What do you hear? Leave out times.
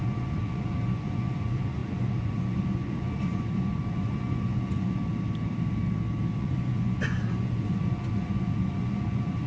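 Cabin noise inside a Boeing 777-300ER taxiing, its GE90 engines giving a steady low rumble with a faint high whine.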